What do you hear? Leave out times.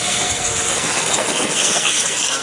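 Two R/C monster trucks running flat out on a dirt track: electric motors whining and tyres crunching over the dirt.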